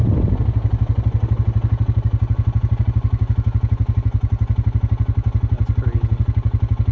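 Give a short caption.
A vehicle engine running at a steady pace, heard as a rapid, even, low throb.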